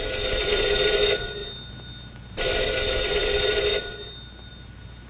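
Black rotary desk telephone's bell ringing: two rings of about a second and a half each, with a pause of about a second between them, and a third ring starting right at the end.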